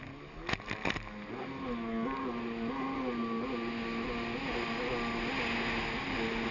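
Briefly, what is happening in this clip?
Racing jet ski's engine running hard at high revs under the rush of spray and wind, its pitch stepping up and down with the throttle.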